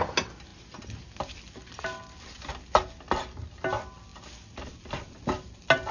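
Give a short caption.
Wooden spatula stirring and tossing fried rice in a nonstick frying pan: repeated scrapes and knocks against the pan, some ringing briefly, over a light sizzle.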